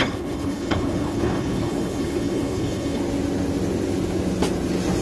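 Marlin steak sizzling in a frying pan on a gas stove, with a pot of water boiling beside it. A ceramic plate clinks down on the counter just after the start, with a few lighter knocks after it.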